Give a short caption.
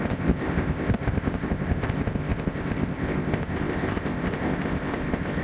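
Mercury outboard fitted with a jet drive running at full throttle as the boat speeds up to about 34 mph, a loud, steady engine drone under wind noise on the microphone and rushing water.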